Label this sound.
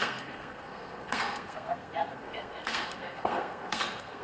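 hammer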